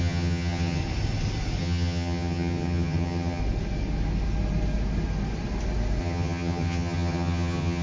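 Isuzu garbage truck's 88 kW diesel engine idling: a steady low rumble with a faint steady tone above it.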